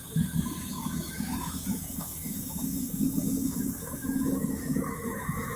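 Street-cleaning truck running, a steady low hum under a hiss.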